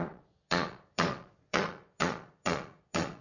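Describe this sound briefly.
Hand hammer driving nails into wooden wall framing.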